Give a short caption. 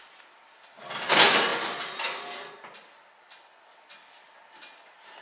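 Kitchen food-preparation sounds: a series of scraping and rustling bursts.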